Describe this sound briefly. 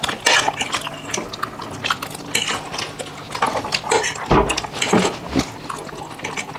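Cutlery and plates clinking and scraping as people eat, in irregular sharp clicks.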